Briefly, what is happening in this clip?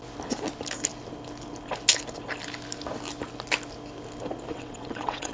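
Close-miked chewing of chewy wide Chinese glass noodles in spicy sauce, with many short, sharp wet mouth clicks and smacks. A steady faint hum runs underneath.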